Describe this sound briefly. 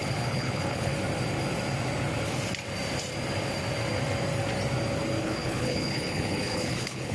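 An automatic UV varnishing and calendering machine running: a steady mechanical noise of conveyor belts, rollers and cooling fans.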